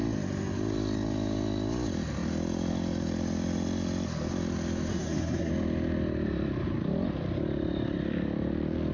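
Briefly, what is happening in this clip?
Honda CRF250R's single-cylinder four-stroke engine being ridden around a motocross track, its pitch rising and falling over and over as the throttle is opened and shut through the gears and jumps.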